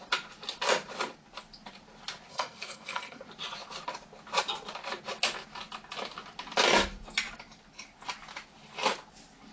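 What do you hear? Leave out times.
Hands working on an oil burner's primary control box and its wiring: irregular clicking, tapping and rustling, with a few sharper knocks.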